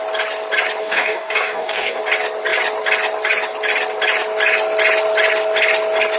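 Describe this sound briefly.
Automatic multihead-weigher packing machine running with chocolate beans.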